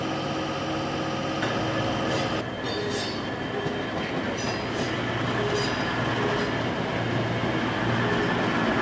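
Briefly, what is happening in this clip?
Diesel locomotive engine running as the locomotive moves slowly along the tracks.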